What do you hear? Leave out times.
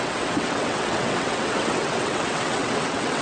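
Hill stream in spate after two days of rain, its floodwater rushing and churning over rocks in a loud, steady roar.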